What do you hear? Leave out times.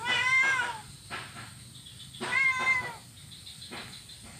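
Kitten meowing.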